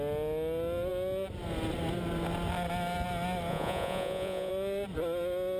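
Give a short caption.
Honda CR125 two-stroke single-cylinder engine of a shifter kart under hard acceleration.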